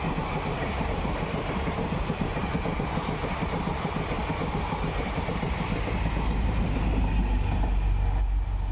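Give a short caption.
Indian Railways diesel train running past with steady rumble and wheel clatter.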